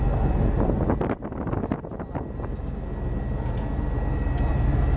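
Zeppelin NT airship's engines and propellers heard as a steady drone inside the gondola cabin in cruise flight. The drone drops briefly about one and a half seconds in, then comes back.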